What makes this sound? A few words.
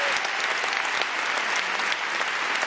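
applause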